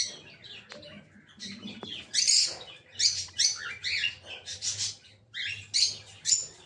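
Small cage birds chirping: a quick, uneven string of short, high chirps, some overlapping.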